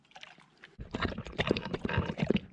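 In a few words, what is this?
dog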